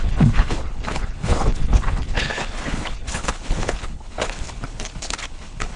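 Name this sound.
footsteps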